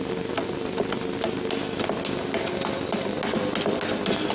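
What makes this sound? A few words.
clicks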